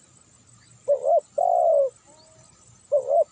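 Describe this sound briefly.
Spotted dove cooing over and over.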